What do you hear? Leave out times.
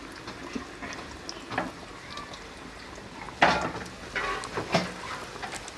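Breaded chicken-and-potato tikkis deep-frying in hot oil in a wok: a steady sizzle with quick, irregular crackles.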